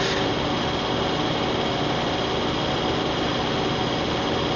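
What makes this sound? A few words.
potter's wheel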